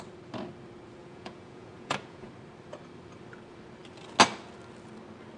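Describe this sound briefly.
Irregular metallic clicks and clinks of automatic-transmission clutch drums and plates being handled and set down on a steel bench.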